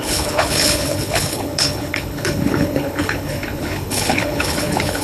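Water thrown by hand from a bucket onto a freshly sown vegetable bed: a few soft splashes and patters on the soil, with scattered small clicks between them.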